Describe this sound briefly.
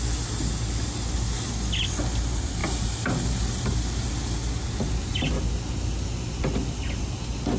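Pork belly sizzling on a barbecue grill, a steady hiss, with a few sharp clicks of metal tongs on the grate.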